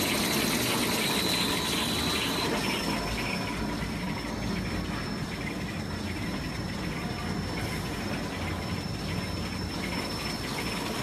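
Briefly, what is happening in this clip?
Toilet paper rewinding machine running with a steady mechanical whir and a high whine that comes and goes.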